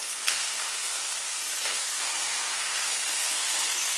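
Steady hiss of steam and sizzling from food cooking in a pan on the stove, with a short click about half a second in.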